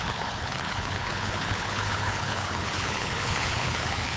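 Steady rain: an even hiss with scattered fine drop ticks, over a low steady hum.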